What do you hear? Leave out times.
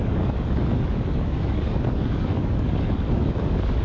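Steady road and wind noise of a car travelling at expressway speed on a rain-wet road, with wind rumbling on the microphone.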